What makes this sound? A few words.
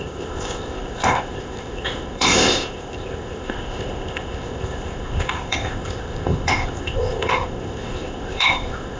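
boiling pot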